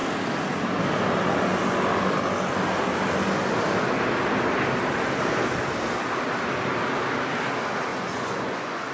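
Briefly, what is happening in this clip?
City street traffic noise.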